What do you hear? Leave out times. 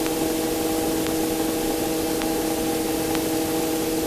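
Robinson R44 helicopter in low flight heard in the cabin: a steady drone of engine and rotors, with a few constant whining tones over an even hiss.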